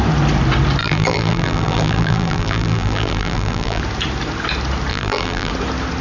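Metal fork clinking and scraping against a ceramic bowl of pasta salad several times, the sharpest clink about five seconds in, along with mouth sounds of chewing. A low steady hum runs through the first three seconds and then stops.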